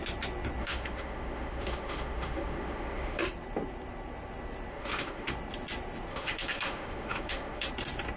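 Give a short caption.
Irregular clicks and taps of a plastic Wi-Fi router case and a screwdriver being handled as the router is closed up, over a steady faint hum.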